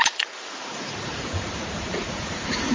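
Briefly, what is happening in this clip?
A hand cutting tool crunching through the upper of a composite-toe safety shoe, to cut it open. Faint, in short groups of quick cuts.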